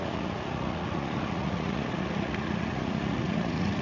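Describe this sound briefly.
Diesel-hauled passenger train passing close at speed, its coaches clattering over the rails with wheels squealing in rising and falling whines.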